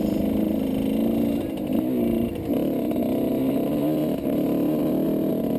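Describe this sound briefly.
A 2003 Suzuki RM125's two-stroke single-cylinder engine running steadily as the dirt bike is ridden at low speed.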